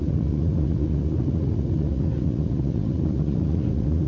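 Cabin noise of a Boeing 737-700 in flight: a loud, steady low rumble of its CFM56-7B engines and the airflow over the fuselage, with a faint steady hum above it.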